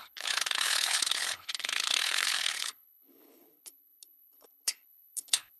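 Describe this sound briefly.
Small neodymium magnet balls clicking sharply as rows snap onto a sheet of balls, in scattered single and quick clicks.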